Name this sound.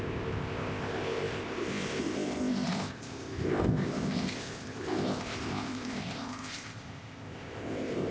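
race car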